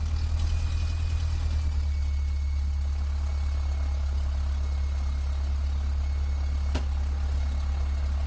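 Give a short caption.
Cessna 152's four-cylinder Lycoming O-235 engine and propeller idling steadily just after start-up, heard from inside the cabin as a loud low drone.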